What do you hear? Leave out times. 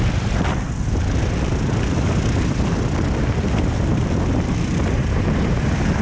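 Go-kart engine running hard at racing speed, heard onboard, with heavy wind noise on the microphone.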